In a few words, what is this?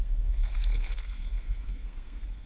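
fish splash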